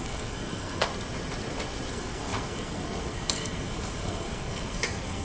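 Kittens eating soft weaning food from a paper plate, with a metal spoon pushing food around the plate: a few light, irregular clicks and taps, the strongest near the end, over a steady background hiss.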